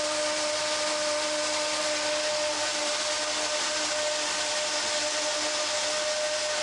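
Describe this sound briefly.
Two Turnigy 2627 4200kv brushless motors driving twin 20 mm jet drives, running in water with a steady high whine over the rush of water from the jets.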